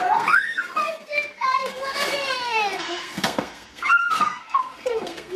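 Young children's excited, high-pitched voices, rising and falling, with no clear words. Brown wrapping paper crackles and tears as they unwrap presents.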